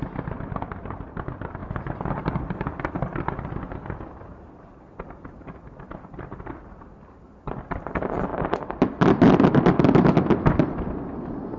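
Starmine fireworks barrage: a dense, rapid run of launches and small bursts, easing off for a few seconds in the middle, then starting up again suddenly about eight seconds in, louder and denser, with the loudest bangs just before the end.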